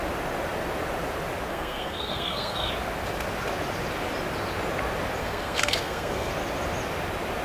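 Steady outdoor background noise with a short burst of bird chirping about one and a half seconds in, and a single sharp click about five and a half seconds in.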